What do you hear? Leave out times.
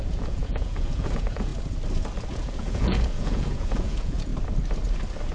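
Off-road vehicle driving over a rough, stony dirt track, heard from inside the cabin: a steady low rumble of engine and tyres with frequent knocks and rattles from the body and suspension over the stones.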